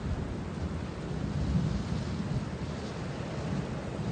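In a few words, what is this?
thunderstorm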